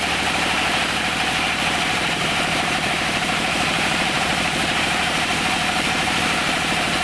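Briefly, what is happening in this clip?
Band sawmill running steadily while its blade cuts lengthwise through a teak log, a loud hissing rasp over the machine's hum.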